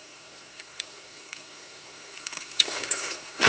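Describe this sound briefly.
Light clicks and small handling noises as plastic parts are pressed onto a diecast toy model on a paper towel.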